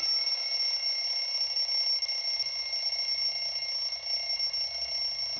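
A steady high-pitched ringing made of several held tones, unchanging throughout.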